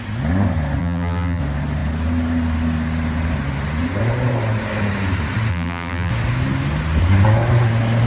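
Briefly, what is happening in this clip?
Sports car engine revving up and down as the car drives through deep floodwater.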